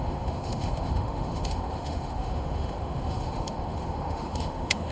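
Wind buffeting the camera's microphone in a steady low rumble, with faint metallic clinks of carabiners and quickdraws on a climbing harness and one sharper click near the end.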